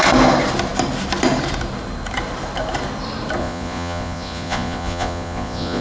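A large clear plastic set square clattering down onto a paper drawing sheet: a quick cluster of sharp knocks just after the start, then a few light clicks and taps as it is slid into position.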